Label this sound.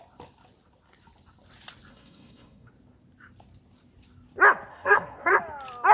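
dog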